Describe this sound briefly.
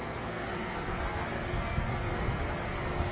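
Kintetsu 1233 series electric train standing at a station stop, its onboard equipment giving a steady low hum.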